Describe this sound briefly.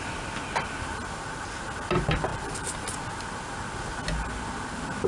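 A few short clicks and taps of craft tools and an acrylic block being handled and set down on a desk work mat.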